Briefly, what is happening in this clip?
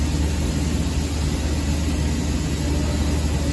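2013 Trumpf TruLaser 1030 CNC laser cutter running while cutting sheet metal: a steady low machine hum with an even hiss over it.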